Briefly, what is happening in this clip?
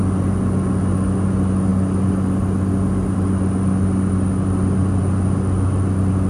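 Steady drone of a propeller airliner's engine and propeller.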